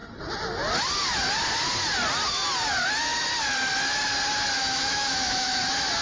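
BetaFPV CineLog 35 cinewhoop drone's brushless motors and ducted propellers whining. The pitch dips and rises with the throttle, swelling louder about half a second in, then holds a nearly steady pitch from about two and a half seconds in.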